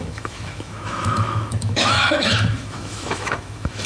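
A person coughing once, about two seconds in, over quiet room tone.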